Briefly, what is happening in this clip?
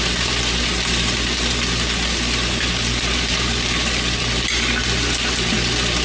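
Kimchi pork fried rice sizzling in a nonstick frying pan as a wooden spatula stirs and scrapes through it, with occasional sharp knocks of the spatula on the pan.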